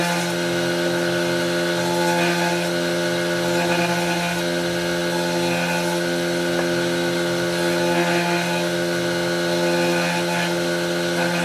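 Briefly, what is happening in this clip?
Post-bed sewing machine stitching leather in short runs.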